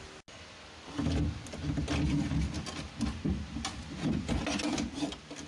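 Old all-plastic front door lock actuator being worked out of a 2006 Honda Civic's door shell: irregular knocks, clicks and rattles of plastic and linkage rod against the door's sheet metal, starting about half a second in.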